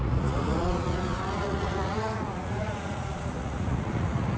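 Quadcopter drone's propellers running as it takes off and climbs, a whine whose pitch wavers up and down as the motors change speed.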